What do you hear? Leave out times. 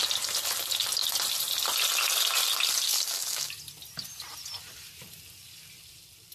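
Stuffed rolls of lamb flank sizzling as they fry in hot oil in a pan.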